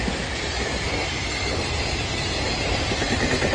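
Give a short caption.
Container freight wagons rolling past at speed, a steady rumble and clatter of wheels on rail with some high-pitched wheel squeal.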